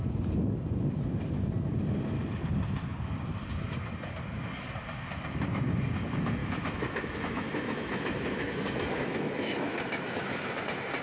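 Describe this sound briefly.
Two-car electric train of the Ueda Electric Railway Bessho Line running past on jointed track, a low rumble with a run of wheel clacks over the rail joints.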